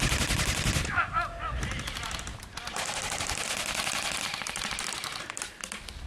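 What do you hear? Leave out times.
Airsoft guns firing on full auto.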